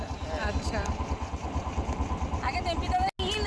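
Engine of a wooden river boat running with a steady, rapid low thumping, about ten beats a second.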